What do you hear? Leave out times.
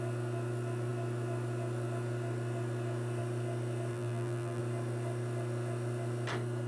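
Steady electric motor hum of shop machinery.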